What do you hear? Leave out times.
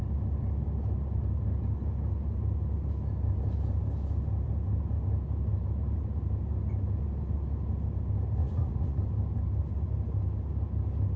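Cummins ISL9 inline-six diesel of a NABI 40-foot transit bus running steadily, heard from inside the bus as a deep, even drone. A few short hisses come through at intervals.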